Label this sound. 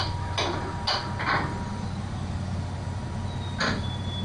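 X-ray equipment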